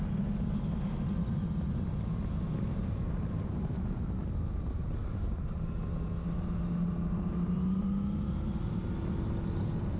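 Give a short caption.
Yamaha Tracer motorcycle engine running under way, its note rising and falling with the throttle, under a heavy rush of riding wind on the microphone.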